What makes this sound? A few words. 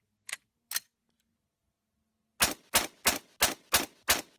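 rifle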